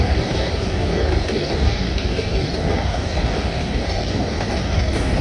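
Freight train of covered hopper cars rolling past close by: a steady, loud rolling noise of steel wheels on the rails.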